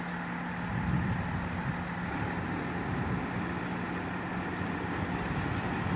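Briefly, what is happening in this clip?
Vehicle engines idling: a steady low hum that changes abruptly several times.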